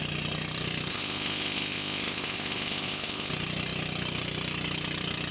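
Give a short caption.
Engine-driven rice thresher running steadily under load as bundles of rice stalks are fed into its spinning drum: a constant engine drone with a steady high hiss.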